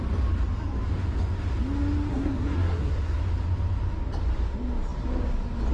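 Light-rail train running, heard from inside the passenger car: a steady low rumble, with a faint steady whine early on and a short tone that rises and falls about two seconds in.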